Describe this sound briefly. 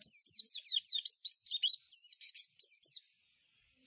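White-eye (pleci) singing in two long bouts of fast, high, downward-sliding notes.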